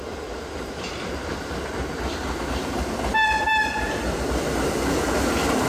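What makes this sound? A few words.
subway train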